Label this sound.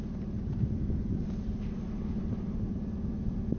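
car engine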